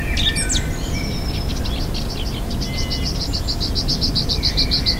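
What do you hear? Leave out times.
Several wild birds chirping and calling.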